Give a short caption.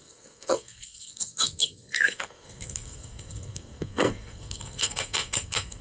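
Hands handling plastic slime supplies over glass trays: tubes of small beads uncapped and tipped out, the beads rattling into the dish, with crinkly rustles.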